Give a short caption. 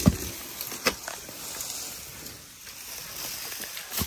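Elephants moving and feeding in dry grass at close range.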